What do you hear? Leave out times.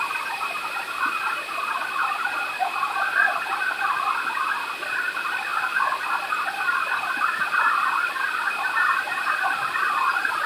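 Heavy rain falling under a steady high-pitched tone.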